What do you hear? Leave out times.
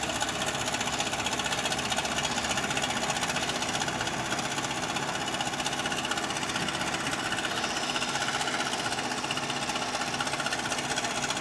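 JCB 3DX backhoe loader's diesel engine running steadily under load while the backhoe arm digs.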